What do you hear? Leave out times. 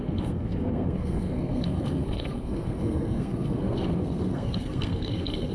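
Ride noise from a bicycle-mounted action camera.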